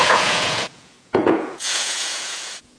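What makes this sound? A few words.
frying pan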